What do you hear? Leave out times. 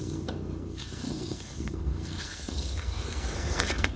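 Domestic cat purring steadily, a sign of contentment, with a few faint clicks over it.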